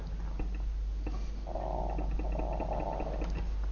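Pan-tilt motor of an IP camera whirring as the camera turns, in two runs of under a second each with a short break between, amid faint clicks.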